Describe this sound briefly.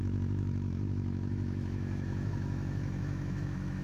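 Honda CBF1000's inline-four engine idling steadily through a Delkevic 350mm oval slip-on silencer with its baffle fitted.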